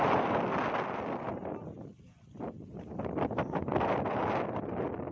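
Gusty wind on the microphone mixed with splashing from a large hooked tuna thrashing at the side of a small fishing boat. The noise dips briefly about two seconds in.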